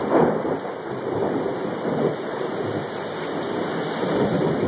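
Heavy tropical-storm downpour: rain pouring steadily and hard.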